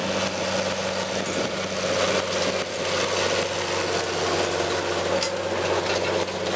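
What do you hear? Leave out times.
Large farm tractor engine running steadily under load as it pulls a deep-tillage cultiplow through the soil.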